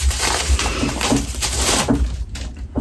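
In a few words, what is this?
bubble wrap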